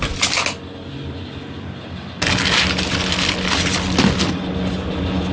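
Paper crackling and rustling as the glossy Energy Guide sheet is handled, with a brief rustle near the start and denser crackling from about halfway in, over a steady low hum.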